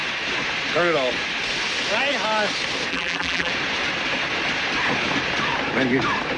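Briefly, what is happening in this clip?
A homemade mechanical gold-detector contraption running with a steady clattering, hissing noise.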